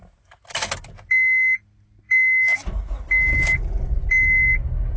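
A click of the ignition key, then a dashboard warning chime beeping about once a second while the 2007 Honda Civic's four-cylinder engine cranks, catches a little before halfway and runs on at a low idle. It is a rough start on an engine misfiring on cylinder 2, which the owner puts down to a cracked ignition coil.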